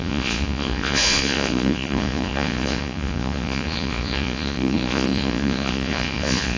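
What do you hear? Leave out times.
Indian Railways LHB sleeper coaches rolling slowly past along the platform as the train arrives.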